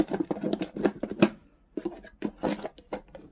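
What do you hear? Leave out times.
Hoof-trimming nippers snipping through a plastic gallon milk jug: rapid runs of sharp cuts and plastic crackles, in several bursts with short pauses between.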